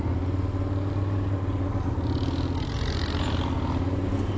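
ATV engine running steadily at low, even throttle while riding a forest trail. A short hiss comes and goes about two to three and a half seconds in.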